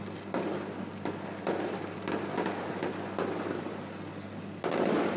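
Fireworks exploding: a string of sharp bangs, one about every half second to a second, then a louder cluster of bangs about four and a half seconds in that trails off in echo.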